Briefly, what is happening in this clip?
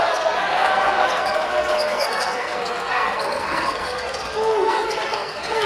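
Basketball bouncing on a hardwood gym court during live play.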